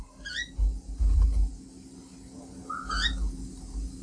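Two short, high, bird-like chirps about two and a half seconds apart, over a low rumble and a few faint computer-keyboard keystrokes.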